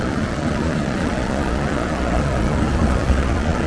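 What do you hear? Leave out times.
Steady rush of flowing water from a mountain stream, an even noise with no breaks.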